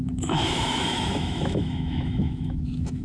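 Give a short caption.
Handling noise as a caught fluke is held and measured on a plastic kayak.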